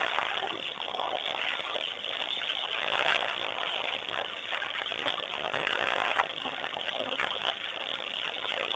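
Waterhole sounds: water and mud splashing as elephants wallow and move through it, with birds calling throughout.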